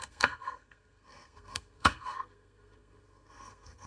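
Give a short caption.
Chef's knife slicing cherry tomatoes on a cutting board.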